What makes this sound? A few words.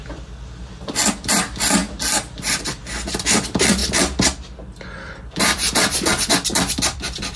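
pen on paper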